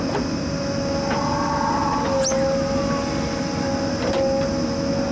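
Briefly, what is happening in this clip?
JCB 3DX backhoe loader at work: its diesel engine and hydraulics run with a steady whine that dips in pitch now and then under load. Sharp clanks from the bucket and arm come through several times.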